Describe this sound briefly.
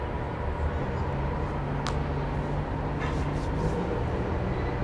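Diesel locomotives running as they pull a passenger train at low speed: a steady low rumble.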